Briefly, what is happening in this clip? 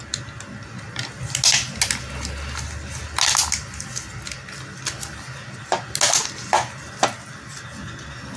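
Plastic housing parts of a Nokia 3110c mobile phone clicking and snapping as they are handled and pressed together, about eight sharp clicks scattered over a steady low hum.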